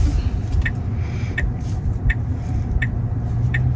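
Car turn-signal indicator clicking at an even pace, about three clicks every two seconds, over the steady low hum of the car cabin.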